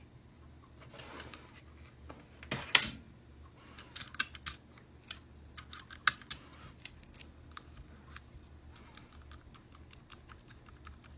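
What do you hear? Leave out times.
Scattered, irregular clicks and clacks of a mechanical keyboard with Cherry silent red switches being handled, with keycaps pulled off to expose the switches.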